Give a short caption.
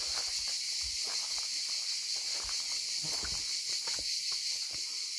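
Footsteps walking at an uneven pace, over a steady high-pitched drone of insects.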